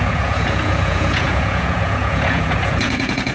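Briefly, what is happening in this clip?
Backhoe-mounted hydraulic breaker hammering concrete with rapid, even blows.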